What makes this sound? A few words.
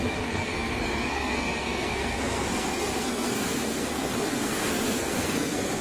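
passenger train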